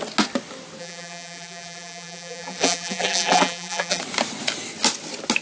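A metal Blu-ray steelbook case handled and turned over on a table: a handful of sharp clicks and taps, the loudest about two and a half seconds in, with quiet stretches between.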